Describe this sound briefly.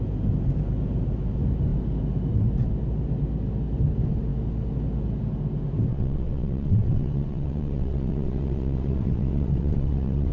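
Steady road and engine rumble of a vehicle driving on wet asphalt, heard from inside the cabin.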